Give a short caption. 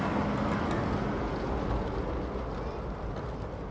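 Motorised tourist road train driving past at close range, its engine humming.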